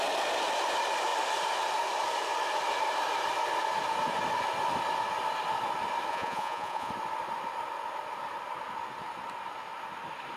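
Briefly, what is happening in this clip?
Siemens Vectron electric locomotive hauling a freight train of car-carrier and tank wagons through a station at speed.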